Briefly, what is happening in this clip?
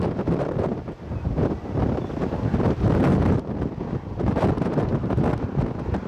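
Strong, gusty wind buffeting the microphone: a continuous low rumbling rush that swells and eases with each gust.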